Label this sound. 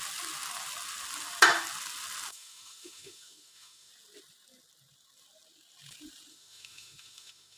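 frying pan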